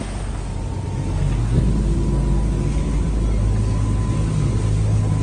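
Tour boat's engine running with a steady low drone, its pitch wavering slightly a couple of times.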